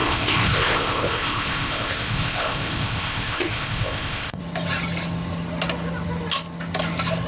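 Jackfruit strips deep-frying in hot oil, a dense, steady sizzle as they are stirred with a metal slotted skimmer. About four and a half seconds in it cuts to a quieter sizzle of the browned chips, with a few sharp clicks of the skimmer against the pan.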